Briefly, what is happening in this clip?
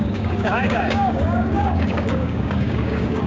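Indistinct chatter of players and onlookers at an outdoor ball hockey game, with sharp clacks of hockey sticks and ball on asphalt.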